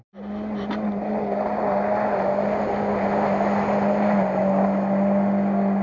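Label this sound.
car engine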